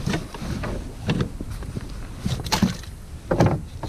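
Several knocks and scrapes of gear being handled against the plastic deck and front hatch cover of a sit-on-top kayak, about four in all, over a steady rumble of wind on the microphone.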